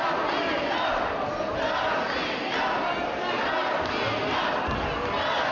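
Arena crowd chanting in unison, a loud swell of many voices about once a second.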